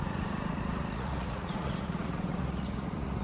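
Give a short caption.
Steady engine drone of a motorbike being ridden at an even pace, with wind rushing over the microphone.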